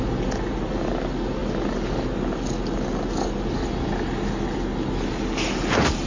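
Kitten purring close up, a steady fast-fluttering rumble. A short loud thump about five and a half seconds in.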